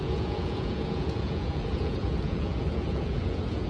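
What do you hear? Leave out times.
Steady rain falling on paving, puddles and garden plants: a constant hiss over a low rumble.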